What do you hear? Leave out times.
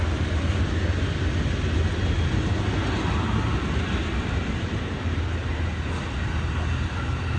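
Amtrak Superliner bilevel passenger cars rolling past, a steady rumble of wheels on rail.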